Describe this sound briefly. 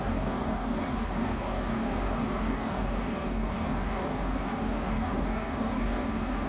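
Steady drone of heavy diesel machinery running, the engines of the crane truck, excavator and wood chipper, with a few short sharp knocks scattered through it.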